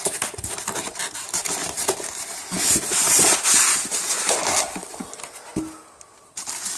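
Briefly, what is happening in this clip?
Packaging being handled: plastic wrap crinkling and cardboard and styrofoam rustling and scraping, with many small crackles and knocks, as a boxed turntable is pulled from its shipping carton.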